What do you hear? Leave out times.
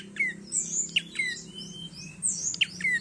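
Prenjak coki (rufous-tailed tailorbird) calling.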